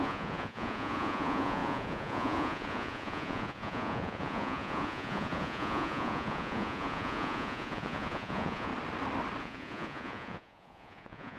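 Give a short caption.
Wind rushing and buffeting over the onboard camera microphone of a Multiplex Solius RC glider in flight, a loud, rough rumble.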